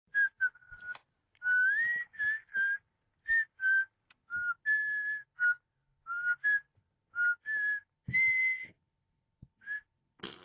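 A person whistling a tune in short notes, one of them sliding upward about one and a half seconds in, with a short noisy burst near the end.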